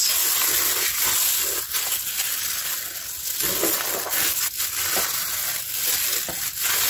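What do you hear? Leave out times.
Hands in thin plastic food-prep gloves mixing and kneading cornstarch into mashed cassava in a glass bowl: an irregular crinkling and rustling of the gloves with the soft crunch of the starch being worked into dough.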